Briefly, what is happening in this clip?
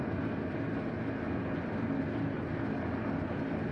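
A steady engine-like mechanical drone, loud and even.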